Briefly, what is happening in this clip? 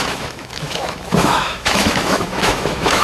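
Crumpled brown kraft packing paper crinkling and rustling as it is pulled out of a cardboard box.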